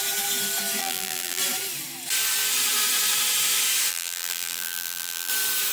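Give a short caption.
Angle grinder fitted with a sanding drum sanding the rim of a wooden vase: a steady high motor whine with a rasping noise.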